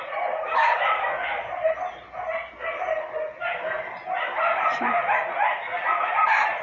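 Dog barking and yapping repeatedly, with two sharper, louder barks, one about half a second in and one near the end.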